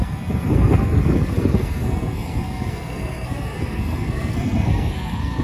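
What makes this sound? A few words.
car engine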